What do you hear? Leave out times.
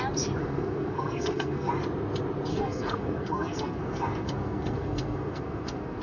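Car cabin noise while driving: a steady low road and engine rumble.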